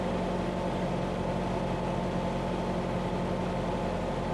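2009–2013 Honda Fit four-cylinder engine idling steadily, heard from inside the cabin, shortly after a start with a newly replaced VTEC (variable valve timing) solenoid; there is no grinding.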